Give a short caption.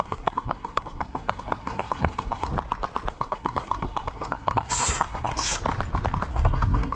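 A horse's hooves on an asphalt road, a rapid and even clip-clop heard from the saddle.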